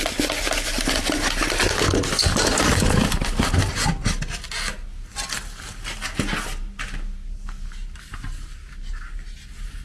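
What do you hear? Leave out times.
Meat grinder crushing and shredding a lemon.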